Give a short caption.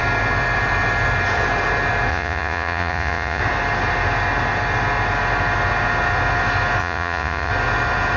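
Electric heat gun running: its fan motor gives a steady whine over a rush of air as it heats a turbocharger compressor wheel to loosen it on its shaft.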